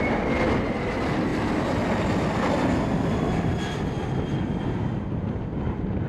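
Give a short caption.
Boeing 747 freighter's jet engines at takeoff power.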